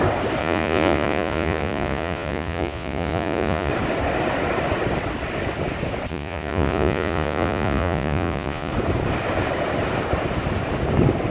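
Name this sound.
lake waves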